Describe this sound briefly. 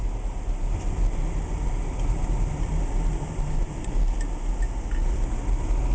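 Inside a car driving on snow-covered streets: a steady low rumble of the engine and tyres on packed snow, with an even hiss of road noise above it.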